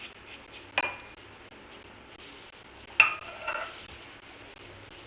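Two ringing clinks of a spoon and glass bowl, about two seconds apart, as seasoning is knocked out into the flour, with the soft scrape of a spatula stirring dry flour and spices after them.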